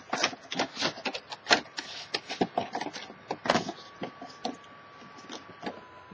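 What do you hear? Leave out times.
Clear plastic blister packaging being handled and pried open.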